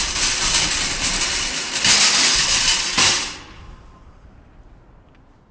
trolley rattles outside Value House
England, United Kingdom, European Union